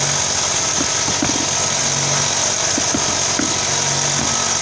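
Boat engine idling steadily under a constant high hiss, with a few faint knocks.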